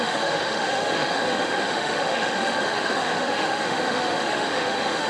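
Model train running on an exhibition layout: a steady, unbroken running noise.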